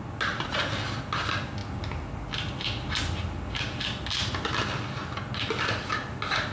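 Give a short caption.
Yogurt being emptied from a small plastic tub into a glass blender jar.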